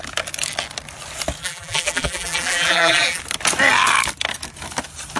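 Plastic bags and cardboard packaging of K'nex pieces crinkling and clicking as they are handled. About halfway through, a man makes two drawn-out wordless vocal sounds, each rising then falling in pitch.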